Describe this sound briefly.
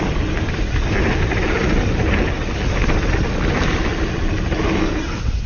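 Wind rushing over an action camera's microphone, with the tyres rumbling over dirt and roots and the Nukeproof Reactor 275 mountain bike's chain and frame rattling over bumps as it rides downhill at speed.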